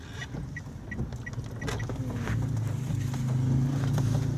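Car's turn-signal indicator ticking about three times a second as the car turns in, stopping about two seconds in; the engine's low hum then grows louder and steadier as the car pulls up.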